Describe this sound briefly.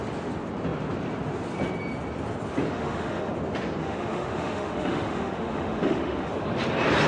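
Freight cars rolling past on the yard track, their wheels clicking over the rail joints, with two louder stretches of wheel noise.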